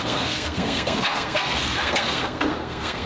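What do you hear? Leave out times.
Paper towel wiping back and forth across the bare steel top of a Blackstone griddle, a steady scrubbing rub with brief dips at the changes of stroke, as oil is worked over the surface until the towel comes up clean.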